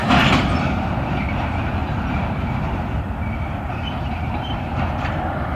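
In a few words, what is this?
freight train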